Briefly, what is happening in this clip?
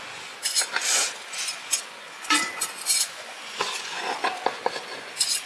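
A small porcelain plate scraping and clinking against a black cooking pot as cooked rice is scooped out and tipped into an enamel dish. The scrapes and clinks come at irregular intervals.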